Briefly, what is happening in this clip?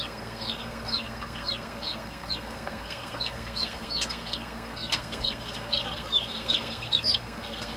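A brooder full of chicks peeping continuously, many short high falling peeps overlapping. A few knocks sound as a galvanized metal feeder is handled and set down.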